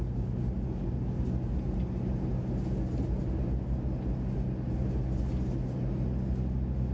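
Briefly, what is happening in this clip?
Cab interior of a VW T4 Transporter van on the move: steady engine drone and road noise, with rattles from the van.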